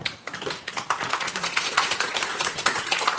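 Audience applauding: a dense patter of hand claps that starts all at once and tails off near the end.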